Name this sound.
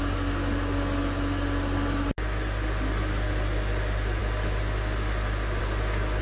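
harvester machinery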